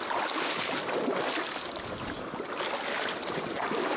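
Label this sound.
water splashing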